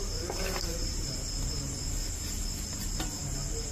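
A few faint clicks of a steel plate against a steel vessel as ground spice powder is tipped in, over a steady high-pitched drone.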